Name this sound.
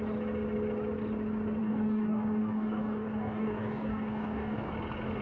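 hum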